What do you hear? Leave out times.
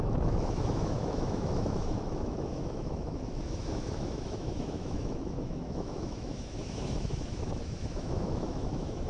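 Wind buffeting the microphone in a steady low rumble, with small waves breaking and washing up the sand.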